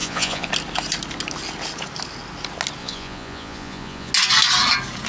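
Jhinuk shellfish shells clicking against each other and the basin as they are scrubbed in water. About four and a half seconds in, a louder burst of clattering shells and splashing water as a handful is lifted.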